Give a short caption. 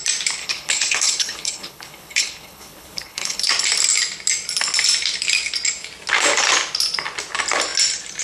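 Lace bobbins clacking against one another as pairs are crossed, twisted and pulled taut in bobbin lacemaking: irregular light knocks and rattles.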